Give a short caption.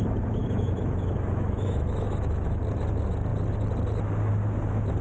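Ducati Multistrada motorcycle engine running steadily while riding, mixed with wind and road noise.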